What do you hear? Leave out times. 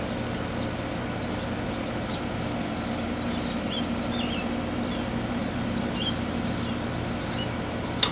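Steady hum of a running 4-ton R-22 residential air-conditioning condensing unit, compressor and condenser fan going.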